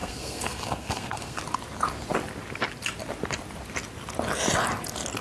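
Close-miked chewing of a mouthful of rice and spicy lung (paru mercon): many small wet mouth clicks and smacks, with one soft breathy hiss near the end.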